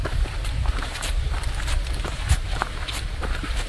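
A hiker's footsteps crunching on a gravelly dirt trail, about two steps a second, over a low rumble.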